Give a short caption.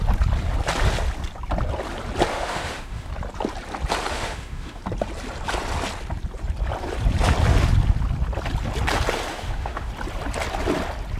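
Water splashing as a plastic bucket is repeatedly scooped through shallow muddy water and the load flung out, bailing a flooded channel dry.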